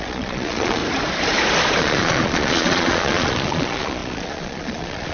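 Sea surf washing onto the shore: one wave swells up about one and a half seconds in and fades after about three and a half seconds.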